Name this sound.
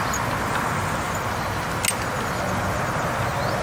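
crossbow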